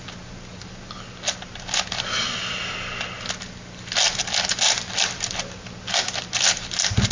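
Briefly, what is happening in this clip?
Plastic layers of an 8x8 puzzle cube being turned by hand.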